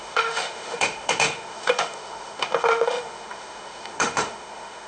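A metal spoon clinking and tapping against a glass jar and an enamel soup pot as spoonfuls are scooped into the pot: about a dozen irregular, ringing clinks.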